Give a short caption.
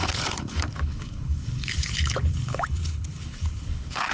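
Three short bursts of rustling and clatter as a batch of bisukol (freshwater snails) is tipped out into a duckweed pond, over a low rumble.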